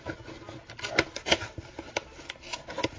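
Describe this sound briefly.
Crumpled brown kraft packing paper crinkling and rustling in a cardboard shipping box as it is handled.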